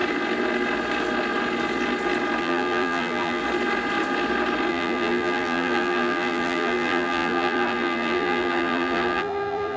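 Electric ice cream maker running, its motor turning the freezer bowl against the dasher to churn chocolate ice cream mixture: a steady motor whine over a rattling churn. Near the end the hiss of the churning drops a little while the motor keeps running.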